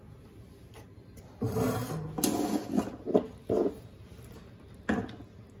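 Wooden spoon scraping and knocking against a frying pan as thick fruit cake batter is tipped out into a lined cake tin. The scrapes and dull knocks come in a cluster from about one and a half seconds in, with one more short knock near the end.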